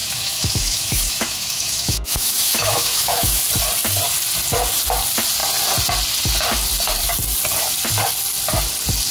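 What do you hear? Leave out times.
Diced onion sizzling in a frying pan while a metal spoon stirs it, scraping and tapping the pan.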